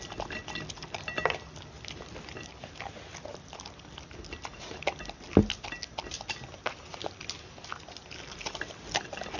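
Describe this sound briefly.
Dogs eating dry kibble from a plate: irregular crunching, chewing and wet mouth-smacking, with small clicks of food and snouts against the plate.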